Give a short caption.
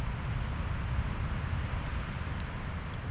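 Steady low rumble of wind buffeting the microphone outdoors.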